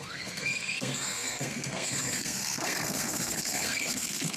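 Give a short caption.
DHK Zombie 8E 4WD brushless RC truck driving hard: its electric motor whines up in pitch again and again under throttle, over the scrabbling noise of its tyres on gravel and dirt.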